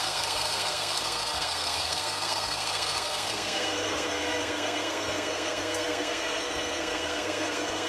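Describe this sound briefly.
Metal lathe running steadily while an insert tool cuts a steel bar, a constant machine hum under the cutting noise.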